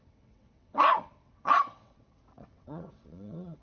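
A Lhasa Apso barking twice, two short, sharp barks about a second in, the second following the first by under a second.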